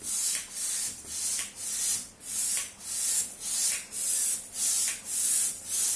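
Hand balloon pump blowing up a 12-inch round balloon: a rhythmic hiss of air on each stroke, about two strokes a second, stopping just before the end.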